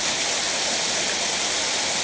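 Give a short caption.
Thin waterfall splashing down a rock face onto boulders: a steady rushing hiss.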